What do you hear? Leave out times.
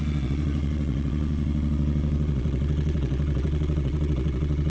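2019 Kawasaki Vaquero's V-twin engine running steadily at idle, with an even, pulsing exhaust beat.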